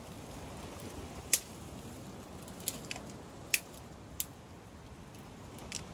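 Steady low rush of wind and surf, with several sharp, high clicks or snaps scattered through it, the loudest about one and a half seconds in.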